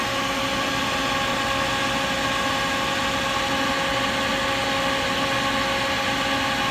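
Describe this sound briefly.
Steady hum and whir with several steady tones from a Haas CNC machine's open control cabinet.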